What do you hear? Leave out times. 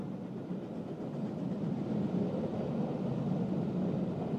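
LMS Princess Royal class 4-6-2 express steam locomotive working hard past with a train of coaches.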